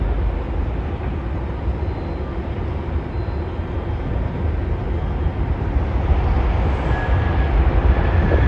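A train running off over the station tracks and points, heard as a steady low rumble that grows a little louder near the end, with a faint thin high-pitched squeal from about seven seconds in.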